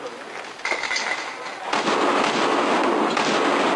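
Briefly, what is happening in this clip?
Shotgun firing in a practical shooting stage.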